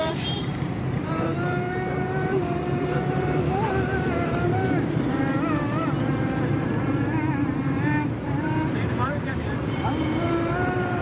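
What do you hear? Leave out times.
A voice singing long, wavering held notes without clear words, over a steady low rumble.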